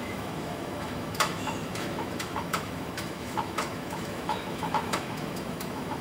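Irregular light clicks and taps from hands working the plastic water fittings at the bottom of a Panasonic instant water heater. There are about a dozen, starting about a second in, and the first is the loudest.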